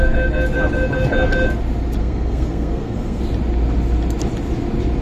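Doors of a CAF train on the MTR Tung Chung Line slamming shut with a loud bang right at the start, the hard door closing this train is known for. A warning tone stops about one and a half seconds in, leaving the low, steady rumble of the train.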